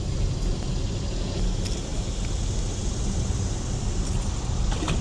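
Wind buffeting the camera microphone: a steady low rumble and rush.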